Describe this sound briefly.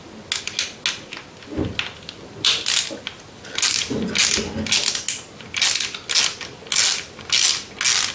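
Hand socket ratchet clicking as it is worked on a cylinder base nut of a Yamaha TDR250's two-stroke twin engine. A few scattered clicks come first.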